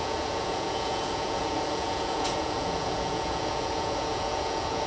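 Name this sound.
machine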